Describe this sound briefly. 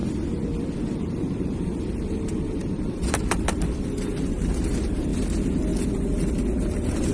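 Jet airliner cabin noise as the plane rolls along a runway: a steady engine and rolling rumble that grows gradually louder.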